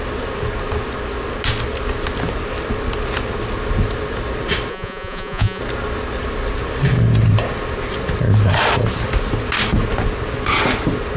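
Handling of small tools and plastic laptop parts on a workbench: three sharp little clicks a few seconds apart, with softer scattered tapping and rustling between them.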